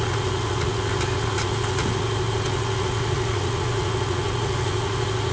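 Steady low hum at an even level, with a few faint clicks in the first half.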